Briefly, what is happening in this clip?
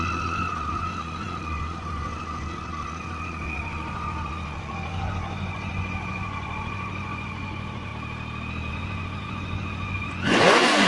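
Triumph Street Triple 675's inline three-cylinder engine on its stock exhaust, starting and settling into a steady idle.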